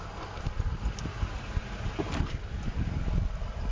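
Low, steady idle of the Tundra's 5.7-litre V8, with irregular low bumps and rubbing from the camera being moved about inside the cab.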